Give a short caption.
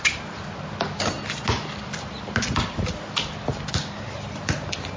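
Basketballs bouncing on a concrete driveway.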